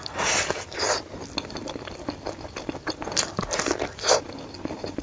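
A person biting and chewing kernels off an ear of boiled waxy (glutinous) corn on the cob: a string of soft crunches and chewing sounds.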